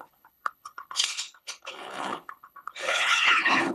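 Beatboxing mouth sounds: a run of short clicks and pops, then near the end a loud, buzzing raspberry blown through the lips.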